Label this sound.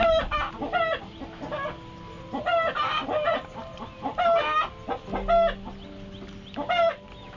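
chicken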